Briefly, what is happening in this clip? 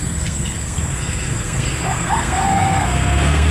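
Motorbike passing on the road.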